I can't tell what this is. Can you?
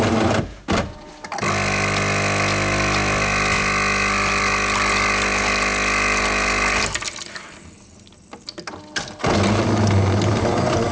Sound effects > Other mechanisms, engines, machines
coffee machine
CoffeMachine and some coffe from machninecoffe Recorded that sound by myself with Recorder H1 Essential / in office